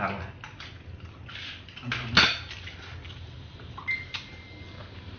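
Dishes being handled while eating: a few sharp clinks and knocks of plates or bowls, the loudest about halfway through, and one a little after four seconds that rings on briefly.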